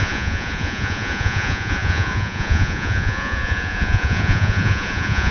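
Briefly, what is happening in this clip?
Heavy wind buffeting the microphone over the low rumble of an open-air dune-ride vehicle driving along a sand track.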